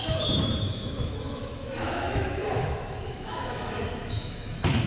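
Volleyball play in a large gymnasium: a ball is struck with a sharp smack about five seconds in, with other lighter hits and players' voices echoing around the hall.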